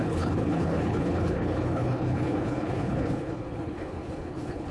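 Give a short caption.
A Mercedes-Benz Citaro bus heard from inside the saloon, its diesel engine and drivetrain running as the bus pulls away and gathers speed.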